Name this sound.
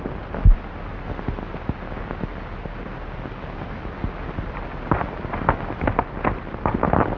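gunshot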